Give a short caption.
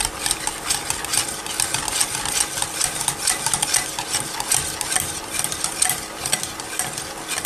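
Wire balloon whisk stirring cheesecake batter in a glass bowl: quick, irregular clicks and scraping of the wires against the glass.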